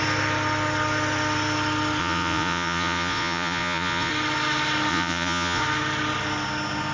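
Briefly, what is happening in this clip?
Radio-controlled 500-size scale BO-105 helicopter with a four-blade main rotor spooling up.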